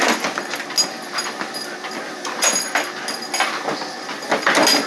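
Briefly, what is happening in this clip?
Treadmill in use: knocking and clattering on the deck and belt.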